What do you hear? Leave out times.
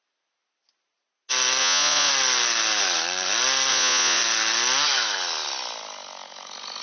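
Two-stroke chainsaw cutting slots into an upright log, its engine pitch dropping again and again as the chain bites into the wood and rising as it frees.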